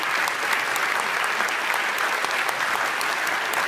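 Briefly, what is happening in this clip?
Audience applauding steadily: a dense, even run of many hands clapping.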